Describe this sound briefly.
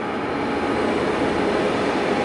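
A train passing on the rails.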